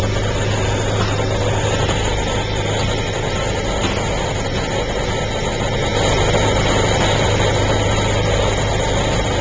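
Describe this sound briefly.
Steady drone of an aircraft's engines heard from inside the cabin.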